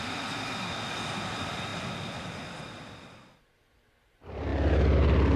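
F-16 fighter jet's engine running with a steady high whine as the jet rolls along the runway, fading out about three seconds in. After a second of silence a much louder, low engine sound with a fast steady pulse starts and keeps building.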